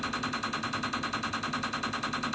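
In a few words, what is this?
TMS coil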